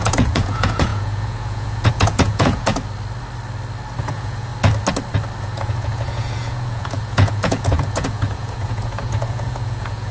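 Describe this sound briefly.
Computer keyboard typing.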